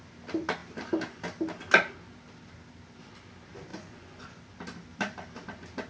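Irregular light clicks and taps of hands driving a screw into the edge of a flat-pack desk panel, a loud knock about one and a half seconds in, then a quieter stretch before the clicking resumes.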